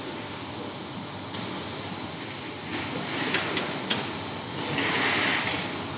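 Steady hiss of a glass cutting table's blower, which sucks the glass sheet down onto the table. About halfway through come a few sharp clicks of the metal straight-edge and cutter on the glass, then a hand glass cutter scores the sheet for about a second.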